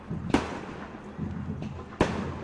Fireworks from Queens Park, Chesterfield - Fireworks from Queens Park
Sounds of fireworks during the Garden of Light Event in Queens Park, Chesterfield (warning - Loud)